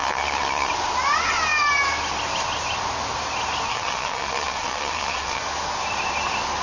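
Outdoor insect and bird background: a steady insect drone over a low steady hum, one animal call with quick pitch glides about one and a half seconds in, then a run of short, evenly repeated chirps.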